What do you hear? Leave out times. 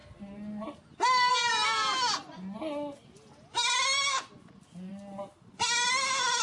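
Goats bleating repeatedly.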